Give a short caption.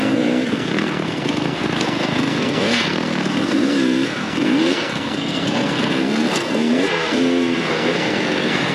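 Dirt bike engine riding off-road, its pitch rising and falling over and over as the throttle is opened and closed and gears change.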